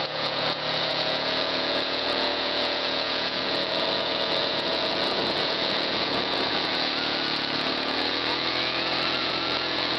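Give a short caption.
ATV engine running under load while towing, its pitch rising and falling with the throttle.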